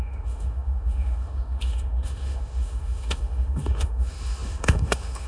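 Steady low rumble with a handful of sharp clicks and knocks, the loudest pair about four and a half seconds in as the phone is moved.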